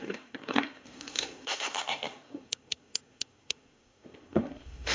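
Plastic cable ties being handled: rustling and rattling, then a run of about six sharp plastic clicks over about a second, with a few knocks near the end.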